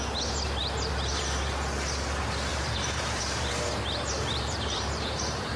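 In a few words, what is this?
ambient noise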